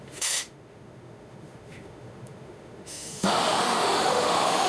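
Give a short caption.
Handheld propane torch flame hissing steadily as it heats a steel plate.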